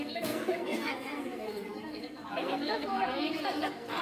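Several people chattering at once, with voices overlapping.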